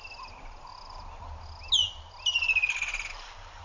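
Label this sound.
bird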